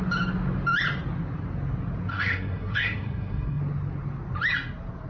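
Cockatiel giving five short, rising chirps, spaced unevenly over about five seconds, over a steady low background hum.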